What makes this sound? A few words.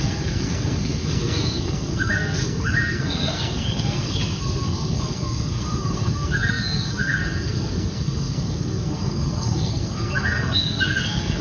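bird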